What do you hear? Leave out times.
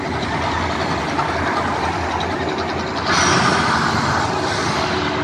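Road traffic passing close by: cars and trucks going past in a steady, swelling rush.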